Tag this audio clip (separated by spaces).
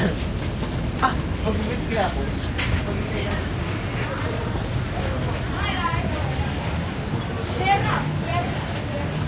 atmospheric binaural cars city field-recording street-noise street-recording